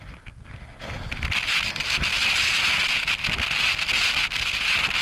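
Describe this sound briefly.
Rustling and swishing of tall dry grass and camouflage clothing as a hunter moves through it, with wind buffeting the microphone.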